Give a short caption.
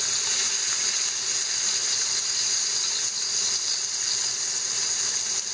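Flour-coated horse mackerel frying in a pan of hot oil with garlic, ginger and chili.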